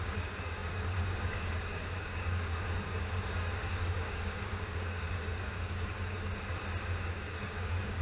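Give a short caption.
Yamaha FZ6R motorcycle's inline-four engine cruising steadily, a low drone under a steady rush of wind and road noise, picked up by a camera riding on the moving bike.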